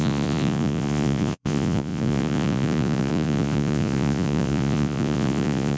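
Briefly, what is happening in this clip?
Helicopter engine and rotor noise heard from inside the cabin: a loud, steady, low drone in flight.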